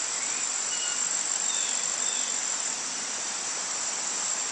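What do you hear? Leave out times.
Insects droning steadily at a high pitch.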